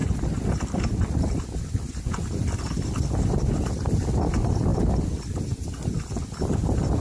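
Wind buffeting the microphone: an irregular low rumble that swells and fades.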